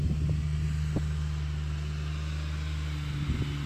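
A motor running steadily: an even low hum that holds the same pitch throughout, with a couple of faint clicks.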